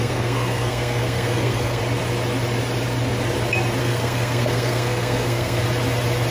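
Steady low mechanical hum with an even background hiss, and one faint short click about three and a half seconds in.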